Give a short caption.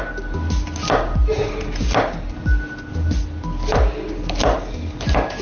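Kitchen knife chopping through garlic cloves onto a wooden cutting board.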